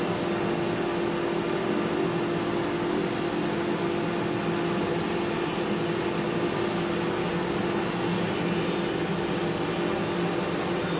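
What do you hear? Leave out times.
Blue Elephant 2130 ATC CNC router's spindle running and its bit cutting grooves into an MDF sheet, a loud, steady machine hum with faint occasional ticks.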